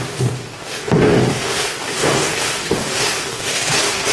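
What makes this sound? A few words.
plastic bag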